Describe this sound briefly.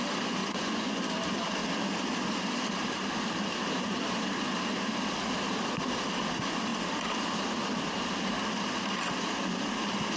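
Steady rush of whitewater on a mountain river, with a few faint knocks.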